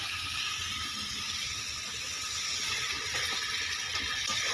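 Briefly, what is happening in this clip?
Onion-and-spice masala with potato pieces sizzling in a metal kadai while it is fried down. A metal ladle stirs and scrapes the pan, with frequent clicks of metal on metal.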